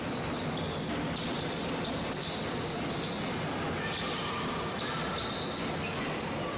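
Basketball game noise on a hardwood court: a ball being dribbled and sneakers squeaking, over a steady loud hall din.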